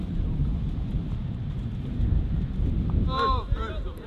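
Low, gusty rumble of wind buffeting the microphone on an open training pitch, with a man's voice calling out briefly near the end.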